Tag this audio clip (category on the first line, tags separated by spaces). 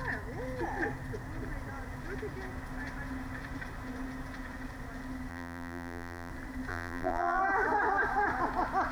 Soundscapes > Nature
data-to-sound modified-soundscape natural-soundscape nature phenological-recording